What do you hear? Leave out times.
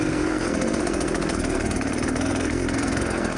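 Dirt bike engine running as the bike is ridden along a trail, heard close up from the bike, its pitch rising and falling with the throttle.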